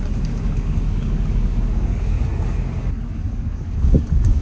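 Road noise inside a moving car's cabin: a steady low rumble of engine and tyres, with a few brief knocks near the end.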